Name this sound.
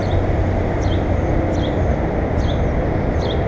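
chirping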